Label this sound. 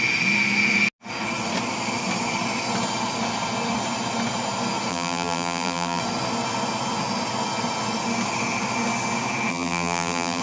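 food processor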